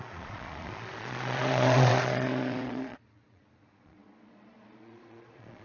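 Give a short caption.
2022 Porsche 911 Carrera GTS's twin-turbocharged flat-six with sport exhaust in about four separate drive-bys, each swelling to a loud peak as the car passes, and two of them cut off abruptly.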